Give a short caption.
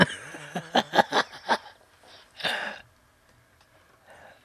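A person's breathy non-speech vocal sounds: sighs and exhalations.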